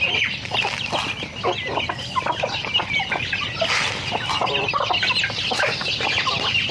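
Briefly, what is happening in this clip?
A backyard flock of chickens: many chicks peep constantly in a dense high chorus, and hens cluck here and there among them.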